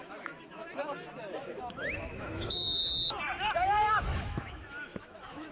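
A referee's whistle gives one short, high, steady blast about two and a half seconds in, the loudest sound here, amid players shouting on the pitch; one man's loud call follows right after the whistle.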